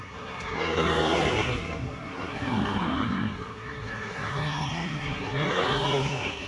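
Street traffic: engines of passing scooters and cars rising and fading about three times.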